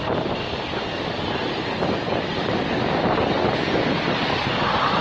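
Wind gusting on the microphone over the steady rumble of a long freight train's cars rolling past on the rails.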